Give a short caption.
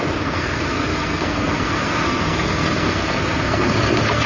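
Caterpillar D6D bulldozer's six-cylinder diesel engine running steadily as it works.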